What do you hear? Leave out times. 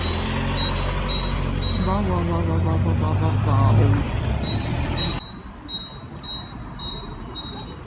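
A motor vehicle running on the street.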